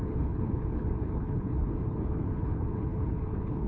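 Cabin noise inside a Boeing 737 MAX 9 taxiing on its CFM LEAP-1B engines at idle: a steady low rumble with a steady hum running through it.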